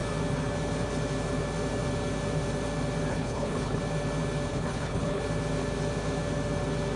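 Steady hum and rush of a bench fume-extractor fan, with the soft hiss of a small jeweller's soldering torch flame heating the piece evenly.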